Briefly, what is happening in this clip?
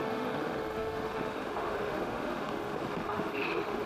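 Racing outboard motors running at speed, a steady engine drone over a wash of noise.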